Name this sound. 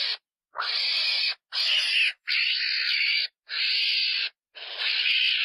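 mongoose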